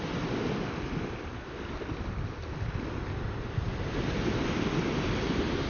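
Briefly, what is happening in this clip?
Sea wash and wind blowing across the microphone.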